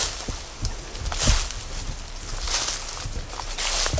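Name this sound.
footsteps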